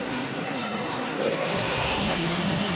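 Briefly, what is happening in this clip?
Hurco CNC lathe starting its program: a steady machine hum.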